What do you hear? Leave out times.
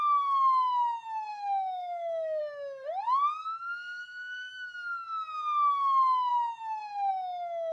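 Police siren wailing.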